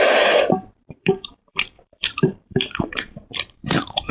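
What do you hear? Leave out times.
Close-miked mouth sounds of a person chewing pork and rice: a quick run of wet smacks and clicks.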